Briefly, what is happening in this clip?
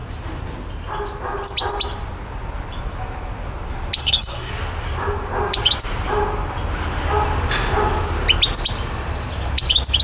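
European goldfinch singing in its cage.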